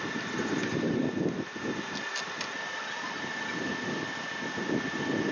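An engine running at idle, with a steady high whine over a low, uneven rumble. Three quick sharp ticks come about two seconds in.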